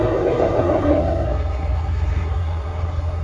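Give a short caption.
A departing NJ Transit train sounds its horn.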